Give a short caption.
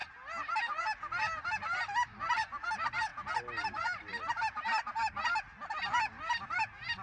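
A huge flock of geese calling overhead: a dense, unbroken chorus of many overlapping honks.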